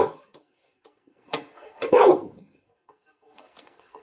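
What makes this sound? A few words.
dog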